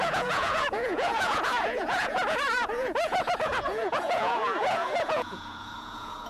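Several people shouting and yelling over one another in a scuffle, mixed with snickering laughter. It cuts off suddenly about five and a half seconds in, leaving a much quieter background.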